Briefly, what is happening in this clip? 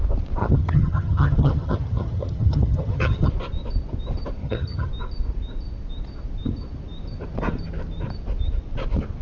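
Mixed-breed dog panting hard while jumping and playing with a ball, with scattered thuds and scuffs from its landings and the ball.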